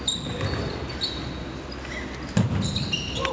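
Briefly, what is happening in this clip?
Basketball being dribbled on a hardwood gym floor while sneakers squeak in short high chirps during play.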